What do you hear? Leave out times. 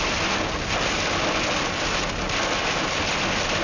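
Hail and heavy rain pelting a car's roof and windshield, heard from inside the moving car: a dense, steady clatter of many separate hits over a low road rumble.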